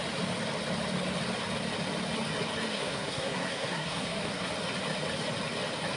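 Steady rushing of water spilling over a low concrete weir in a canal, with a faint low hum underneath.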